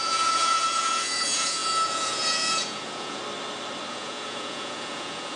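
Bandsaw blade cutting a freehand curve through a wooden board, with steady high tones over the rasp of the cut. About three seconds in the blade breaks out of the board and the sound drops suddenly to the quieter, steady running of the saw with no load.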